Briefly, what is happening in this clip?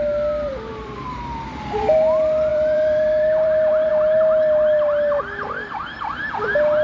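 Ambulance siren passing.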